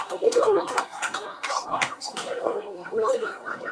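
Indistinct chatter of people talking near the microphone, with scattered short clicks and knocks.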